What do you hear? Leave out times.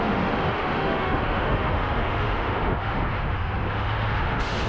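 Heavy wind noise on the microphone.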